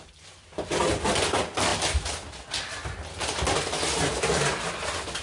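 Rustling and irregular knocks of packaging being pulled off and wooden furniture being handled, dense from about half a second in.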